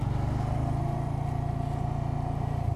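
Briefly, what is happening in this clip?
2017 Honda Grom's single-cylinder four-stroke engine running steadily as the motorcycle rolls at low speed.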